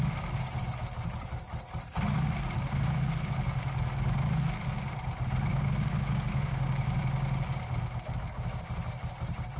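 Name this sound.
motorcycle engine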